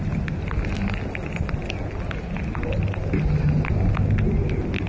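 Low, steady rumble of wind buffeting the microphone outdoors, with scattered faint irregular ticks and clicks.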